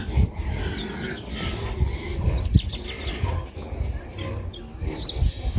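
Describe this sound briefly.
Birds chirping in short calls over a low rumble with intermittent thumps.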